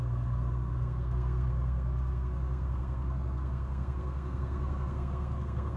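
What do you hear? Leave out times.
Bristol RELH coach's engine and drivetrain heard from inside the passenger saloon, a steady low drone while under way.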